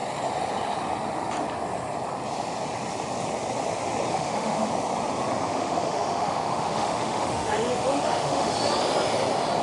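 Steady rushing splash of a large fountain's jets falling into its basin.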